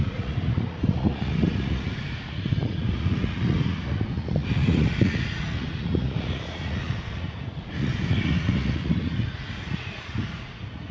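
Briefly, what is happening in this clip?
Distant steam locomotive working at the head of a train, with wind rumbling and buffeting on the microphone.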